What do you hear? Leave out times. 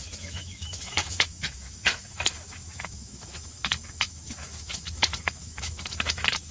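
Smooth stones knocking and clacking against each other as they are handled and set down one by one along a pond's edge.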